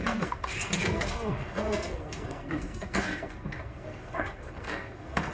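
Metal wire dog crate clicking and rattling as a dog is handled into it, under low indistinct voices.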